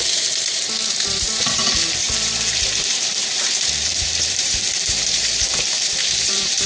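Whole cumin and nigella seeds tempering in hot ghee, giving a steady sizzle dense with small crackles. A silicone spatula scrapes and stirs as the spiced ghee is poured out.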